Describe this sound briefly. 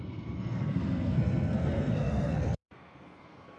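Jet airliner flyover sound.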